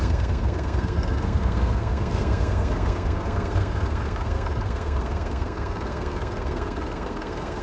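Inside the Asa Kaigan Railway's dual-mode vehicle (a converted minibus), the diesel engine and running gear give a steady low rumble as it rolls slowly in rail mode. The rumble eases a little near the end as the vehicle slows.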